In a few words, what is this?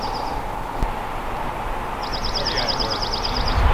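songbird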